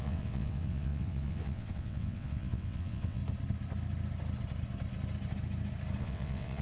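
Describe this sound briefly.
Opel Ascona i400's 2.4-litre 16-valve four-cylinder engine idling.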